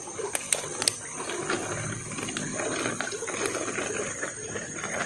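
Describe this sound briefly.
Fast-flowing shallow river water rushing steadily around a hand held in the current, with a few faint clicks.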